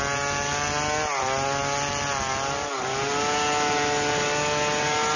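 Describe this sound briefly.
Stihl 070 two-stroke chainsaw ripping lengthwise along a log at high revs.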